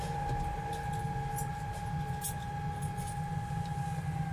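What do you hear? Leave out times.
Siemens Velaro D (DB class 407) high-speed train's IGBT traction inverter and motors whining as the train decelerates on the 15 kV 16.7 Hz supply. The tone falls slowly as the train slows, over a steady low rumble of running noise.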